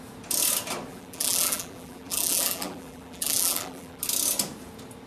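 Ratcheting tubing cutter being worked around a copper pipe, its ratchet clicking in a stroke about once a second as the cutter wheels bite into the tube.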